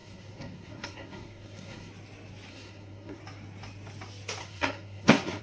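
Epson L3210 ink-tank printer running a head-cleaning cycle: a steady low hum with faint ticking. A few sharp knocks come near the end, the loudest about five seconds in.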